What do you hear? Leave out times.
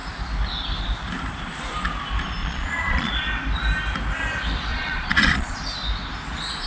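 Wild birds chirping and calling in short scattered notes, with a few harsher calls, over a steady low rumble.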